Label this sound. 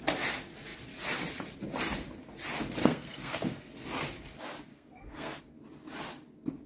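broom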